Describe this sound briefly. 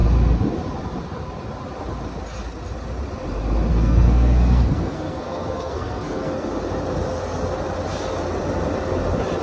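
Crawler bulldozers at work: diesel engines running steadily under the clatter of steel tracks, with a faint steady whine.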